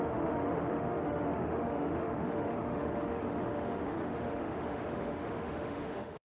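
Steady, dense droning noise with held low tones from the closing soundtrack. It eases off slightly and then cuts off abruptly into silence about six and a half seconds in.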